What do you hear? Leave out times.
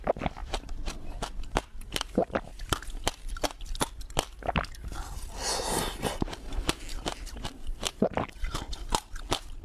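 Close-miked chewing and crunching of frozen passion-fruit ice: a dense run of sharp crackles and snaps.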